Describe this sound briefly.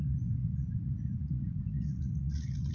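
Leaves and branches rustling and scraping as a person climbs a tree.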